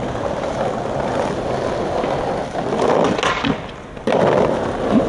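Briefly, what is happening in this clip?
Skateboard wheels rolling steadily.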